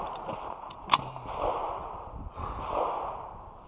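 Slow, deep breaths close to the microphone, one roughly every second and a half, as the shooter settles before his run. A single sharp crack sounds about a second in.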